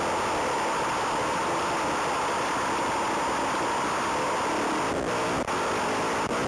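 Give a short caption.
Suzuki motocross bike's engine, recorded loud on a helmet camera, its revs rising and falling over and over as it accelerates out of corners and backs off for jumps. Wind rush and occasional knocks from the rough track are mixed in with the engine.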